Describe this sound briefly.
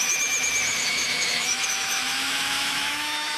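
Woodworking sounds: a few sharp knocks as old wooden handle pieces are handled.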